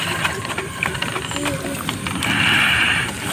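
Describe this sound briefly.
Wet nylon gill net being hauled by hand into a small boat: water dripping and running off the mesh.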